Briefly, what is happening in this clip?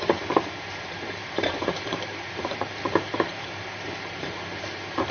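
Wire hand whisk beating wet crepe batter in a glass bowl.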